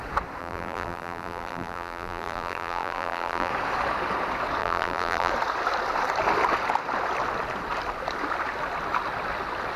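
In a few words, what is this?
waves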